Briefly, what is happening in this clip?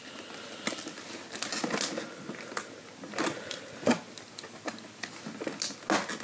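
Plastic toy packaging crinkling and rustling as a pony figure is worked free of its box, with a few sharp clicks and snaps.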